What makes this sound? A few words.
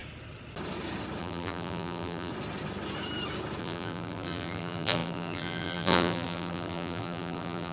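combine harvester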